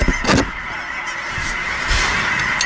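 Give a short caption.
A large flock of geese calling, a dense, continuous honking chorus. Scattered single sharp clicks run through it.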